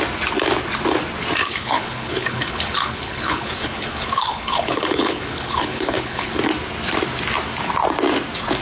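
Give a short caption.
Hard ice crunched and chewed between the teeth, with ice cubes clinking and a metal spoon scraping in a glass. Dense, irregular crackles and knocks go on throughout.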